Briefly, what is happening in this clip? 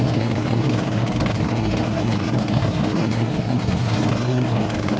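Sanger hydroplane race boat's engine running steadily at low speed.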